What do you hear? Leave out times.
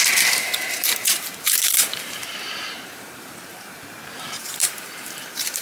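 Dry grass tinder and small dry twigs crackling and rustling in short, irregular bursts as kindling is laid onto a freshly lit tinder bundle.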